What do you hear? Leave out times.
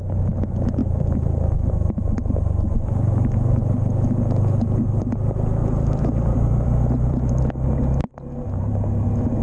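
Yamaha MT-15's 155 cc single-cylinder engine running while the motorcycle is ridden, with wind rushing over the microphone. The engine note rises and falls as the speed changes, and the sound cuts out briefly several times.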